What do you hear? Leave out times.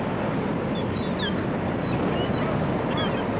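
Seaside outdoor ambience: a steady wash of noise with many short, high bird calls scattered through it.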